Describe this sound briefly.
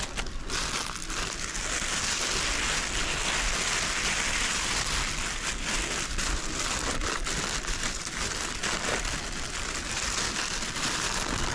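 Thin plastic sheeting crinkling and rustling continuously as hands handle and fold it: a dense run of fine crackles.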